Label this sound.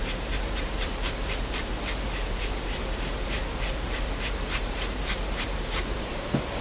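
paintbrush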